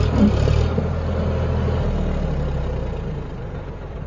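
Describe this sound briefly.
Farm tractor's diesel engine running while pulling a loaded trolley over dirt.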